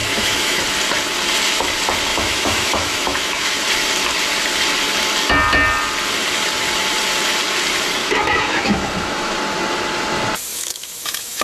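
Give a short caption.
Seasoned goat meat sizzling in a hot wok, stirred and scraped with a wooden spatula, with scattered knocks of the spatula against the pan.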